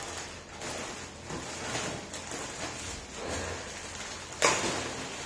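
Clear plastic packing bags rustling and crinkling as they are handled, with one short, sharp, louder noise near the end.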